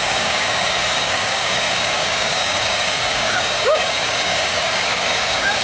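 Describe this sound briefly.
Handheld hair dryer blowing steadily.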